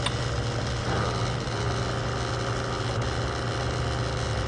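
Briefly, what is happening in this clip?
Single-serve pod coffee maker brewing into a glass.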